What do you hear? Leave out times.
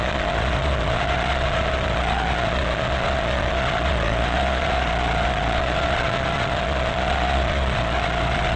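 The RC model's motor running steadily: a loud whine with a slightly wavering pitch over a dense rushing hiss and low hum, heard close up through the small onboard camera's microphone.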